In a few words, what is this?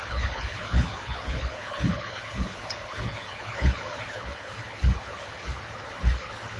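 computer noise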